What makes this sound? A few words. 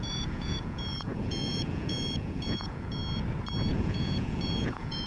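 variometer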